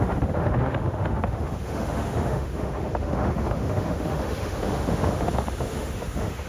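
Wind buffeting the microphone, an uneven rushing noise that rises and falls in gusts.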